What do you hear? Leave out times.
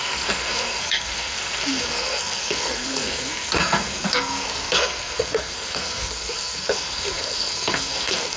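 Tomatoes frying in oil in a metal pot, a steady sizzle, with a metal spoon scraping and clicking against the pot as it stirs them, many times throughout.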